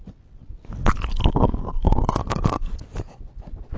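A French bulldog smacking, licking and chomping its mouth right against a small microphone held to its lips. The close, crackly mouth noises start about a second in and go on in quick irregular bursts.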